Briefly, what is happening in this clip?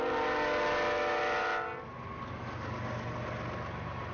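BNSF freight train passing.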